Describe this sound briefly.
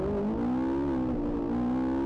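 Racing car engine revving.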